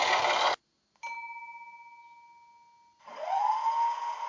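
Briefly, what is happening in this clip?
DCC sound decoder playing a BR Class 25 diesel sound file through a small passive radiator speaker in an OO-gauge model.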